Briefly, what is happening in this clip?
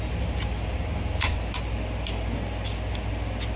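Clear plastic protector sheet and a smartphone being handled, giving scattered clicks and ticks.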